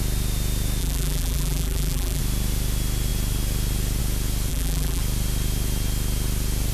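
The Cessna 172's engine and propeller droning steadily in flight, heard as a low hum under a steady hiss, with a faint high whine that drifts slightly lower in pitch.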